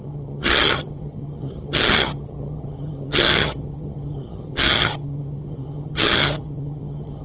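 A woman's forceful exhalations in a pranayama breathing exercise: six short puffs of breath, evenly spaced about a second and a half apart.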